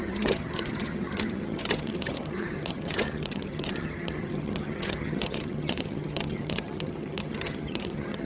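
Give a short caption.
Bicycle ride noise on a jointed concrete path: a steady low hum with irregular clicks and knocks throughout.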